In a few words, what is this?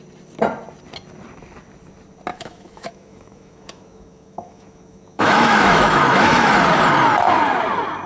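food processor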